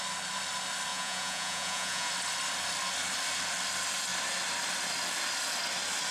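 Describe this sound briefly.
Fendt 826 Vario tractor and Kuhn FC 9530D triple disc mower at work cutting grass: a loud, steady engine and mower drive sound with a constant hum.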